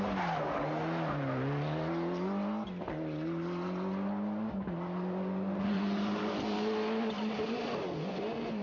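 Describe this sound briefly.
Ford Escort RS Cosworth rally cars' turbocharged four-cylinder engines revving hard, the note climbing and dropping again and again as they accelerate and back off.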